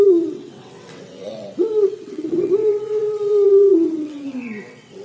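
Barbary dove (puter pelung) giving its long, drawn-out 'crying' (menangis) coo: a long coo begins about two seconds in, holds a steady pitch, then slides down in pitch and fades near five seconds. The tail of a previous coo falls away at the start, and the next coo rises in at the end.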